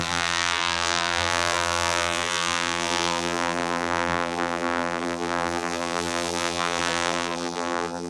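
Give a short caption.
Four Rolls-Royce Trent 500 turbofans of an Airbus A340-600 running on the runway: a steady jet rush with a steady low hum.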